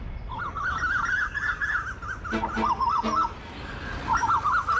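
A bird's fast warbling call, wavering up and down in pitch, in two long phrases with a short break between, over a steady low rumble.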